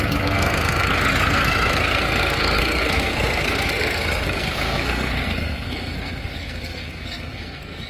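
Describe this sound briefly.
A motorcycle engine idles among people's voices.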